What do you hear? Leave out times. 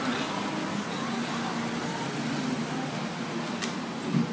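Steady city traffic noise with distant voices, heard from a stairway going down into a pedestrian underpass.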